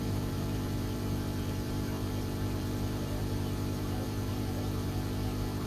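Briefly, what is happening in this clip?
Steady low electrical hum with a faint hiss, unchanging throughout, with no other sounds on top.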